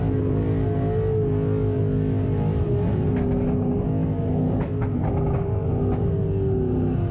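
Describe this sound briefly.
1975 C3 Corvette's V8 held at high revs through a long burnout, its rear tyres spinning on the pavement. The revs hold steady with slight wavering.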